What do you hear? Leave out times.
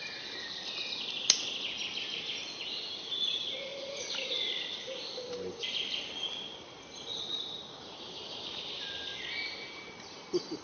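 Several songbirds singing, with short whistled and trilled phrases one after another.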